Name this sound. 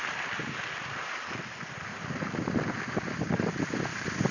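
wind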